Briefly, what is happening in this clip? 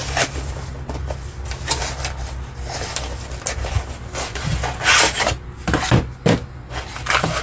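Handling noise from a small cardboard Burt's Bees gift-set box being opened and its plastic insert tray slid out: scattered rustling, scraping and light clicks of cardboard and plastic.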